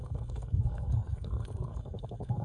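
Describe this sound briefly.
Underwater sound of a green sea turtle breathing out a stream of air bubbles: an uneven low bubbling rumble over a constant fine crackle of clicks from the reef.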